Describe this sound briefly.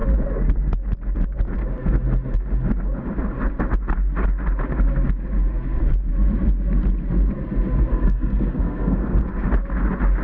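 Rushing water and wind buffeting a surfboard-mounted camera's microphone as the longboard planes across a breaking wave, with a heavy low rumble and constant crackle of spray. A faint steady whine runs underneath, from the board's Wavejet jet drive.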